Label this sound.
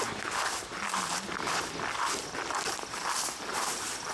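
footsteps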